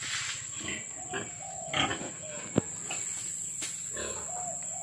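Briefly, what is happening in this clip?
Domestic pigs grunting in a pen: a series of short, irregular grunts.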